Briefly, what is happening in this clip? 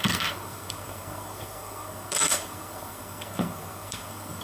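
Plastic Lego bricks being handled and pressed onto a small brick-built bird: about half a dozen short clicks and scrapes.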